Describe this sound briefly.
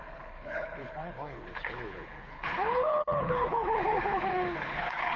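Hockey players yelling drawn-out, wordless shouts and calls over the steady rink noise of skates scraping the ice.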